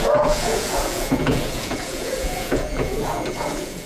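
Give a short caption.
Liquid poured from a jug into the canister of a barrel-mounted nozzle sprayer, hissing steadily.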